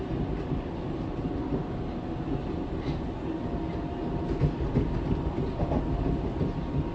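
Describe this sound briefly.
Berlin U-Bahn F79 subway car running at speed between stations, heard from inside: a steady rumble of wheels on rail with faint steady tones and occasional short clicks over the track.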